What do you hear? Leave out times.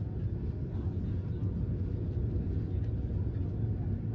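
Steady rumble of a Vande Bharat Express electric multiple-unit train running at speed, heard from inside the coach.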